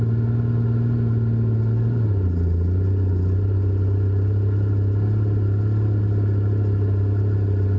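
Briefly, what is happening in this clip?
Diesel engines of a Cat 627 scraper running steadily in the cab while hauling dirt.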